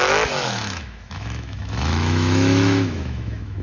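Mega truck engine revving hard, then cutting off sharply about half a second in; it revs up again, rising and then falling away about three seconds in.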